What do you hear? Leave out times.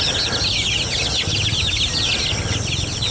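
A flock of young chickens peeping and cheeping without a break, many high, short chirps overlapping one another.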